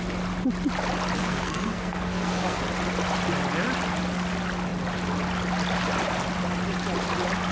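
Gentle water sounds around a stand-up paddleboard as the paddle dips, under a steady low hum. Two short pitched calls come about half a second in.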